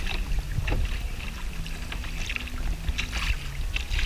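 Kayak paddle blades dipping and splashing water alongside an inflatable kayak, a few splashes about a second apart over a steady low rumble.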